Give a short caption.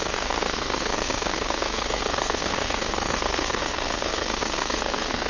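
Steady hiss with a constant high-pitched whistle, unchanging throughout: static on the audio channel of a 1.2 GHz analog FPV video link.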